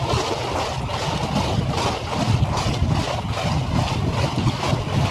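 Harbour ambience sped up five times: a steady rush of wind and water noise, with a low rumble that grows stronger from about halfway through.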